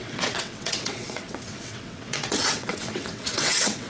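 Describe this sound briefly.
A paper seed packet being handled and worked open by hand: irregular rustling and crinkling.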